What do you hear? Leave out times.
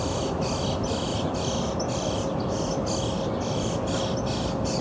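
Small birds chirping and trilling in quick repeated runs, heaviest in two bouts, over a steady outdoor hiss and a faint steady hum.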